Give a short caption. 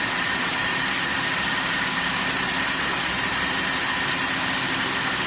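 Common-rail test bench running a diesel high-pressure pump under test: a steady mechanical hum and hiss with a thin, steady high whine.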